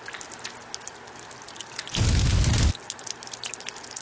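Foil drink pouch being handled, with scattered sharp crinkling clicks. About two seconds in there is a loud rushing burst of noise, heaviest in the low end, lasting just under a second.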